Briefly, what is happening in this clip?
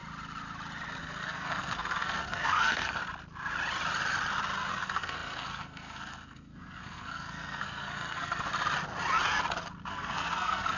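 Cheap toy RC car's small electric motor and gears whirring as it drives, running on an enlarged battery pack for more speed. The sound rises and falls with the throttle and breaks off briefly several times.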